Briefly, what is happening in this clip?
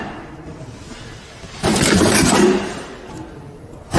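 Automatic power cord plug crimping machine running its work cycle.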